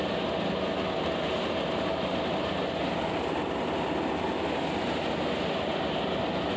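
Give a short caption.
Tractor-driven paddy thresher running steadily under load: a Mahindra tractor engine turning the threshing drum through its PTO shaft while paddy is fed in, a continuous machine drone with the sounds of the drum and the threshing mixed in.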